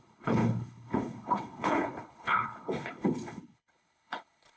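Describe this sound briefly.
A series of about a dozen irregular knocks and thuds, like wood and a door being handled.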